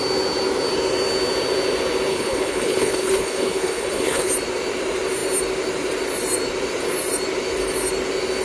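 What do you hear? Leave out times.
Electric nail drill with a ceramic bit running with a steady high whine as it grinds old polish off fingernails, with repeated short rasps where the bit bites the nail. Under it runs the steady hum of a nail dust extractor fan.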